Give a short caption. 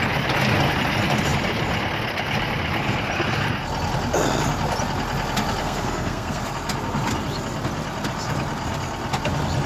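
Vehicle engine and road noise heard from inside the cab while driving on a rough dirt road.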